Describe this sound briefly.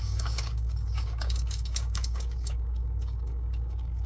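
Hot oil crackling and popping in a small electric deep fryer, in irregular bursts of fine crackles.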